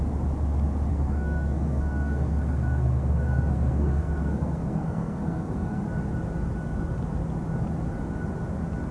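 Single-engine turboprop airplane approaching to land: a steady low drone with a thin, steady whine that comes in about one and a half seconds in.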